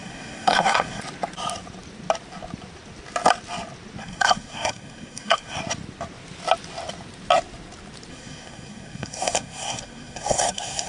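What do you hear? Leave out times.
Kitchen knife chopping onion on a wooden cutting board.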